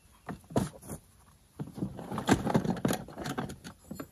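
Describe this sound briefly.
Irregular knocks and clatters of PVC pipe pieces and plastic parts being lifted out of a plastic storage tub and set down.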